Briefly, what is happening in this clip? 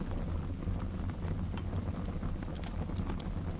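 Wood fire crackling faintly in a fireplace: scattered small pops and snaps over a low steady hum.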